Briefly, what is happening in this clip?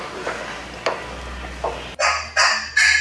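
Metal parts of a split conveyor drive shaft knocking and clicking as the two halves are pushed back together by hand. There are a few separate sharp knocks.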